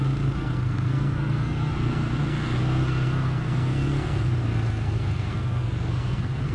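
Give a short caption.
ATV engine running close by, its pitch rising and falling over and over with the throttle as it moves at low speed.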